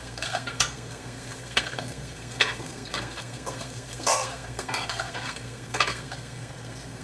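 A spoon scraping and clinking against a stainless steel mixing bowl as dressed salad is tipped out of it onto a plate: irregular sharp clinks, some with a short metallic ring, about one or two a second.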